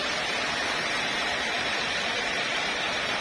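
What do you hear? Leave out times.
Band sawmill running with its blade cutting lengthwise through a large teak log: a steady, even sawing noise.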